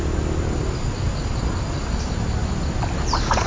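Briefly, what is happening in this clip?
Outdoor ambience by a creek.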